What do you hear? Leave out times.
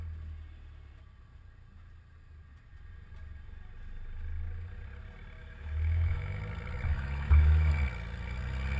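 Exhaust of a Mercedes A250 Sport's turbocharged four-cylinder engine, heard beside the tailpipe as the car pulls away.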